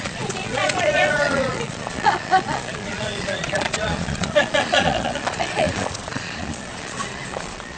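Indistinct voices of people talking at a distance, with faint hoofbeats of a Paso Fino stallion being ridden at a gait.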